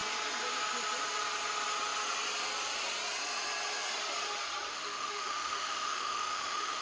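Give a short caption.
Corded electric drill driving a reduction gearbox that screws a steel screw pile into the ground: a steady motor whine whose pitch sags and recovers a few times.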